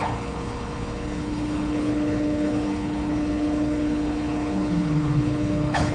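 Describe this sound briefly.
Steady machinery hum made of several held tones.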